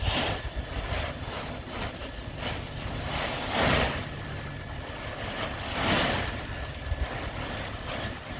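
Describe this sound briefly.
Wind buffeting the microphone: a steady low rumble with a few louder rushing gusts.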